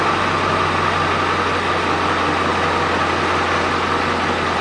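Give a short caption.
Ford F-350 Super Duty's 7.3 L Power Stroke turbo-diesel V8 idling steadily right after start-up.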